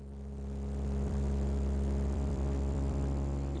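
Turboprop airliner's engines and propellers droning steadily, heard from inside the cabin: a deep hum with a steady stack of tones above it, fading in over the first second.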